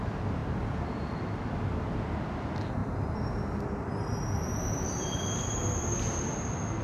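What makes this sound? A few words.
station ambience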